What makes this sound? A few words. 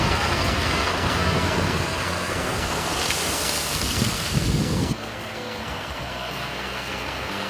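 pickup truck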